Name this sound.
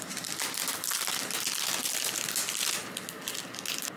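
plastic wrapper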